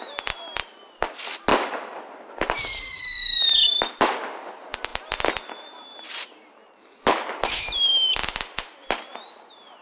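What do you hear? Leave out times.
Fireworks display.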